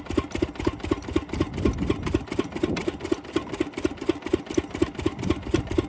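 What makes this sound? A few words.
diesel engine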